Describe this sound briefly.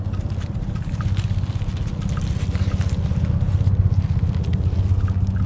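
Steady low rumble of wind on a small camera microphone, with scattered light crackles of dry leaf litter as a northern water snake crawls through it and is handled.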